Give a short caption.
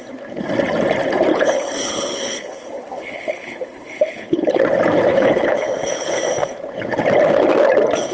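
Scuba diver breathing through a regulator underwater.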